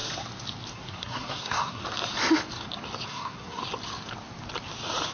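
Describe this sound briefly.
French bulldog biting and chewing an apple core held in a hand: irregular wet crunches and chews.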